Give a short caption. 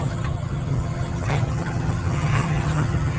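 Diesel engine of a JCB 3DX backhoe loader running while the backhoe works, its note rising and falling in stretches as the hydraulics take load.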